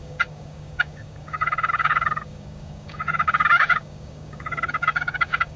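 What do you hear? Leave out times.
Eastern wild turkey gobblers gobbling.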